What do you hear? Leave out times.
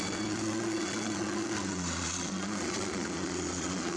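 Komatsu PC200 hydraulic excavator's diesel engine running steadily under digging load.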